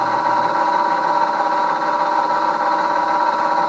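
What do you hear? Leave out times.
1938 Bridgeport M-head milling machine running steadily while its spindle feeds a 5/32 reamer down into a dowel hole in a metal cylinder block. A steady machine hum with several held tones at an even level.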